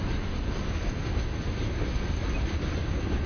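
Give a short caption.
Freight train cars, tank cars and covered hoppers, rolling past: a steady rumble of steel wheels on rail with scattered clicks as the wheels cross the rail joints.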